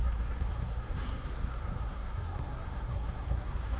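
Mahindra Thar CRDe's four-cylinder diesel engine running steadily at low revs.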